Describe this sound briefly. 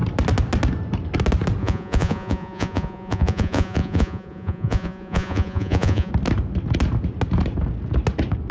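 Aerial fireworks shells bursting in a dense, continuous barrage of overlapping bangs and crackles.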